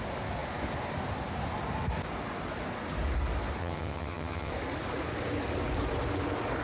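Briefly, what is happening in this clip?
Water rushing steadily down an enclosed plastic tube water slide, a constant even splashing hiss.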